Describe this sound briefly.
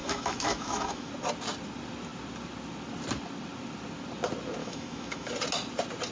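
Clear plastic bottle and airline tubing being handled.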